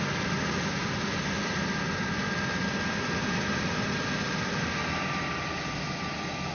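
CLAAS Lexion combine harvester running steadily at work: a low engine drone with a steady high whine over it.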